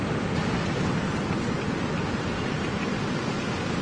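Ocean surf breaking along the shore: a steady, even rushing of white water.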